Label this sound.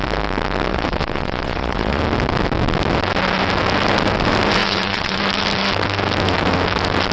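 model airplane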